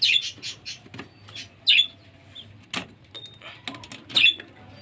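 Wooden coop door being handled and opened, giving a few sharp knocks and clacks of wood. Two short high bird chirps, about two seconds in and near the end, are the loudest sounds.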